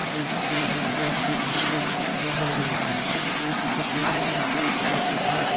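Steady kitchen background noise: a constant low machine hum under a running hiss, with faint voices in the background.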